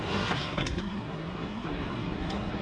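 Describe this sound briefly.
Steady drone of industrial plant machinery, with several steady low hum tones under a noisy wash.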